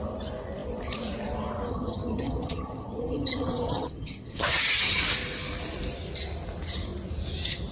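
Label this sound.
fishing reel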